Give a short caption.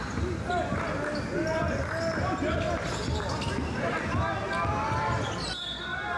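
Live basketball game sound on a hardwood gym court: the ball bouncing as it is dribbled, sneakers squeaking in short high glides, and voices of players and onlookers.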